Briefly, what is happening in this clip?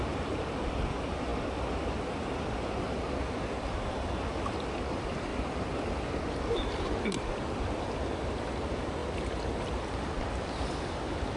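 Shallow, stony river water rushing steadily over rocks in a riffle, with a few faint clicks along the way.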